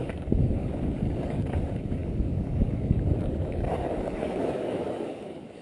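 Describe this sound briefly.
Wind buffeting an action camera's microphone on a fast ski run, mixed with the hiss and scrape of skis on packed snow.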